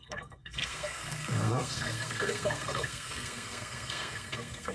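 Kitchen tap water forced through a carbon water-filter cartridge pressed onto the spout, running out and splashing into a stainless steel sink. The flow starts just under a second in and then runs steadily. This is a backflush rinse to clear debris from the cartridge.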